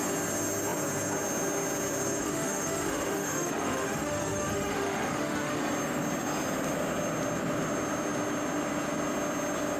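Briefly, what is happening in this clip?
1.5 kW CNC router spindle motor running at speed with a steady whine, as the machine engraves a double-color plastic board.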